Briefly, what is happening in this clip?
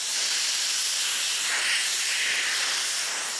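Compressed-air blow gun hissing steadily as it blasts acetone off small cleaned bolts to dry them.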